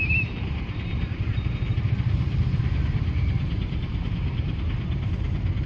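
Steady low rumble of outdoor street ambience, with a brief high chirp just after the start.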